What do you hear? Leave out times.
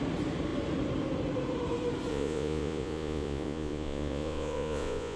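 Metro train pulling into an underground station: a loud steady rumble of wheels on the rails, with the electric traction motors' whine falling in pitch as it brakes.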